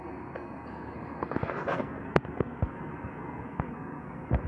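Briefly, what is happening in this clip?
A vehicle engine idling steadily.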